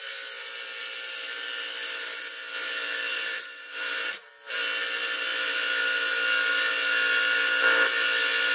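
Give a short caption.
Scroll saw running and cutting lengthwise through a wooden strip: a steady motor hum under the rasp of the reciprocating blade in the wood.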